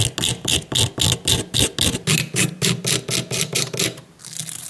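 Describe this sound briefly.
Masking tape on a wooden handle blank being rubbed and scored.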